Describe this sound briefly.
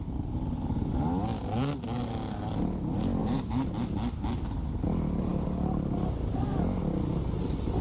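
Yamaha dirt bike engine revving up and down as it is ridden along a rough trail, its pitch rising and falling with the throttle, with occasional knocks.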